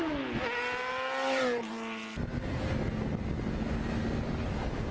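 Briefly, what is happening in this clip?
Motorcycle engines revving hard as bikes accelerate past.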